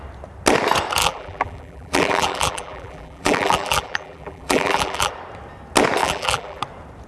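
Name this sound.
rifle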